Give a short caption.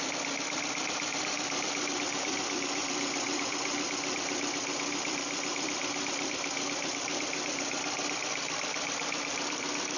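Toyota 4A-G twin-cam inline-four with side-draft carburetors idling steadily in an open engine bay.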